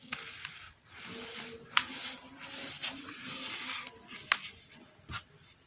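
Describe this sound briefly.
Dry sand-and-cement balls crushed and crumbled by hand, giving a gritty crumbling with grains and lumps pattering back into the tub.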